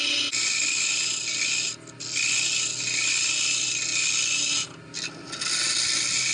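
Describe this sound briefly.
A bent-shaft hollowing tool cutting inside the neck of a wooden vase spinning on a wood lathe: a harsh scraping hiss in repeated passes, broken by short gaps as the tool is eased off and fed in again. The lathe hums steadily underneath.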